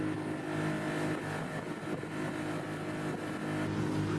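Small rigid inflatable boat's engine running steadily underway, with wind and water rushing past the hull.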